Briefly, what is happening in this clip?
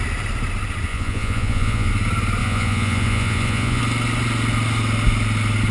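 ATV (quad) engine running steadily while the quad rolls over a gravel track, its engine note shifting a few times.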